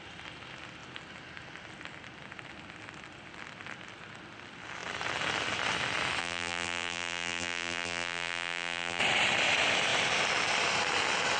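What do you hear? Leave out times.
Steady hiss of wet road and light rain.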